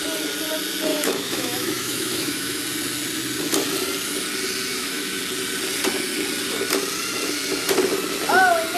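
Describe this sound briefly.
Small electric motors of remote-controlled toy combat robots whining steadily as they drive and spin, with sharp knocks as the robots hit each other and the arena walls.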